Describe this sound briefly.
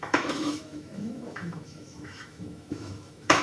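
Kitchen knife chopping onion on a plastic cutting board: a few separate knocks of the blade on the board.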